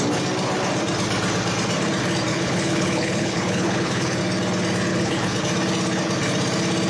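Modified single-cylinder small engine on a cyclekart running at a steady idle, on its first run after being fuelled and started.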